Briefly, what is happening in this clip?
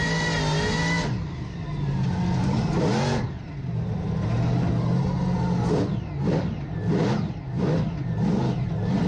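Mega truck's engine heard from inside the cab, loud throughout.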